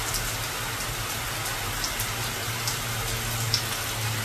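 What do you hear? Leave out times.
Steady rain falling on the broad leaves of garden trees such as frangipani.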